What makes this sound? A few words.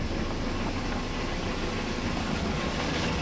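car engine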